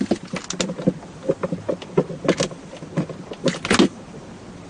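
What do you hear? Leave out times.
Hard plastic picnic basket being handled: a string of irregular clicks, taps and knocks of the plastic lid and handle under the hands.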